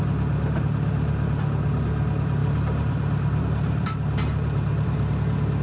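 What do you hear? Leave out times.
Rice harvester engine running steadily at a constant pitch, with a few faint clicks over it.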